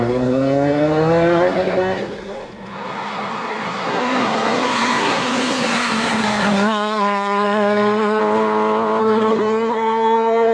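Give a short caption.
Rally cars at full throttle, one after another, engines revving hard and stepping through gear changes.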